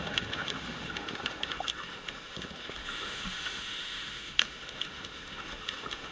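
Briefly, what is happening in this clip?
Scuba regulator breathing heard underwater.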